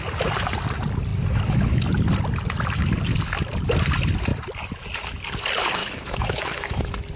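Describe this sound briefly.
A hooked rohu thrashing and splashing in shallow water as it is landed by hand, with water sloshing around wading legs, in repeated short splashes. Wind buffets the microphone throughout.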